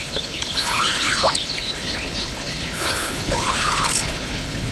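Birds singing: short arching chirped calls repeat every two to three seconds, over higher twittering. A couple of sharp clicks come at the start and about four seconds in.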